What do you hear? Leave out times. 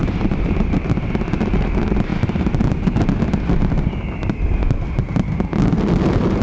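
Fireworks display in a dense barrage: many shells bursting in quick succession, continuous crackling and popping over a low rumble.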